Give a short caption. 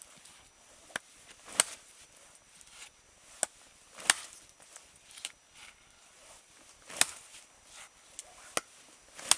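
A large Busse knife chopping into an upright wooden stake.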